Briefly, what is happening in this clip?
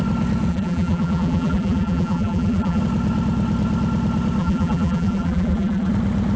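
2007 Victory Vegas V-twin motorcycle engine idling steadily, with an even pulse of firing strokes.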